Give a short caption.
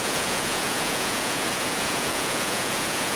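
Dustless (wet abrasive) blasting nozzle running continuously against an aluminum boat hull: a loud, steady hiss of compressed air, water and abrasive, strongest in the highs, as the hull surface is prepped for paint.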